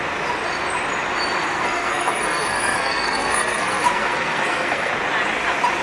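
Busy city street ambience: a steady wash of traffic noise with indistinct voices of passers-by.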